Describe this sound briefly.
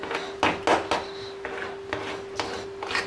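A spoon stirring cake batter in a bowl, with short irregular scrapes and taps of the spoon against the bowl's side.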